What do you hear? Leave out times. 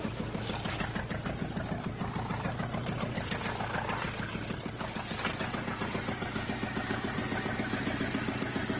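Small fishing boat's engine running steadily at an even speed, a low, constant hum.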